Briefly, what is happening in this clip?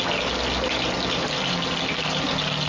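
Meatballs shallow-frying in hot oil in a glass pan: a steady, crackling sizzle.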